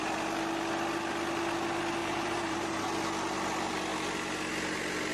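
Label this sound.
tractor engine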